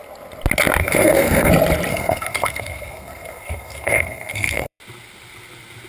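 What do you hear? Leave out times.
A small camera plunged into a shallow stream.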